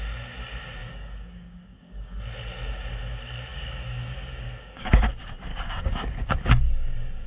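Side-by-side UTV running along a rough dirt trail, heard from inside the cab as a steady engine and drivetrain hum. About five seconds in comes a burst of loud knocks and rattles lasting over a second.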